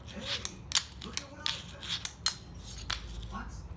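A 34mm Teak Tuning wooden fingerboard being ridden and flicked through tricks: a string of sharp, irregular clicks and clacks as its tail pops and its trucks and wheels knock down.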